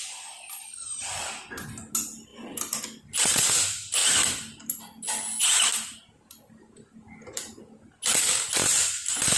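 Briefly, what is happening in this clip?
Milwaukee mid-torque cordless impact wrench driving wheel lug nuts back on. Three long bursts of hammering and, between them, a run of short trigger pulls.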